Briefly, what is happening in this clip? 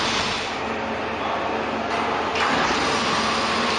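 Running machinery of a slit coil packing line: a steady mechanical hiss with a constant low hum underneath, shifting in level a couple of times.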